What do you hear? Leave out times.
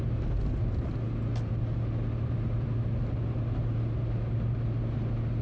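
Steady cabin drone of a car cruising at motorway speed: road and engine noise with a strong low hum, picked up by a phone microphone inside the car.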